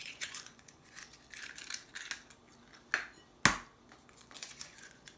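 Eggshells crackling as a cracked egg is pulled open over a small ceramic bowl, then a sharp knock about three and a half seconds in as the second egg is cracked on the bowl, followed by more light shell crackle.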